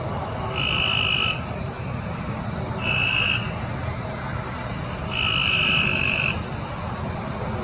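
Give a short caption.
A frog calling outdoors at night.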